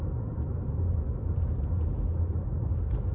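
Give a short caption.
Car driving at steady speed on dry pavement, heard inside the cabin: a steady low rumble of engine and road noise.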